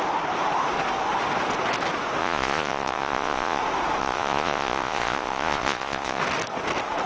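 Storm wind and heavy seas breaking over a tanker's bow: a loud, steady rushing noise with wind buffeting the microphone. A few sharp clicks come about three-quarters of the way through.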